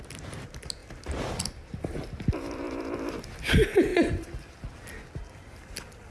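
A kitten licking and chewing at an ice-cream bar: small wet clicks and smacks, with a short, louder pitched vocal sound about three and a half seconds in.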